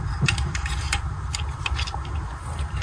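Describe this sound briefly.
Small clicks and rattles from a diecast toy Hummer being handled, its opening doors and hood snapping open and shut, over a steady low hum.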